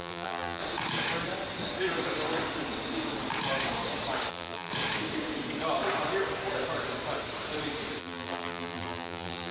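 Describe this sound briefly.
1/12-scale electric RC pan cars racing on a carpet track.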